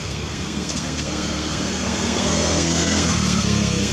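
A motor vehicle's engine running as it passes, a low hum that grows louder about two seconds in.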